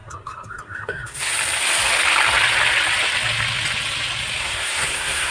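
Hot oil in an iron karahi sizzling loudly as wet masala ingredients go into it, starting suddenly about a second in and then a steady hiss. A few faint short chirps are heard just before.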